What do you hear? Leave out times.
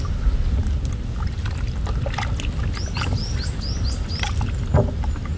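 Outdoor ambience with a steady low rumble, scattered clicks and knocks, and birds chirping in short clusters of high notes.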